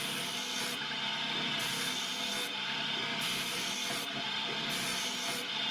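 Chevis bassoon cane gouging machine running and shaving a piece of cane, a steady machine hum under a wooden rasping that brightens and dulls roughly every second and a half.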